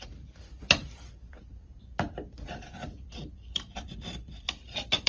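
Flathead screwdriver scraping and clicking as it pries an old Honeywell T87 thermostat's plastic wall plate off a painted wall, the plate held on by paint that is starting to come away. Scattered short scrapes and clicks, the sharpest about a second in, coming more often near the end.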